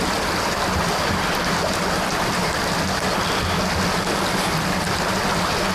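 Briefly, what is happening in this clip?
Steady rushing of a stream.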